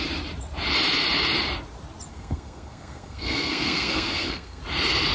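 A person breathing close to the microphone: three slow breaths, each about a second long, with near silence between them.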